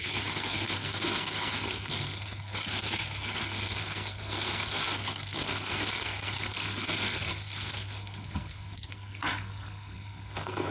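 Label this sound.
kitchen prep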